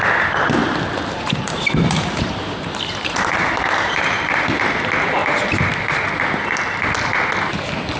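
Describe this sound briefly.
Table tennis ball clicking off rackets and the table during rallies.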